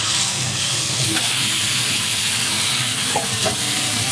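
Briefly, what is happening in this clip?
Sliced mushrooms sizzling as they fry in a wok, stirred with a metal spatula, with scattered light scrapes and taps against the pan.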